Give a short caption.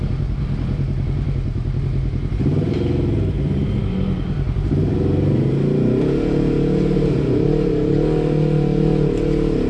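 Polaris RZR side-by-side engine running at crawling speed and revving up and down as it climbs a rough, rocky trail.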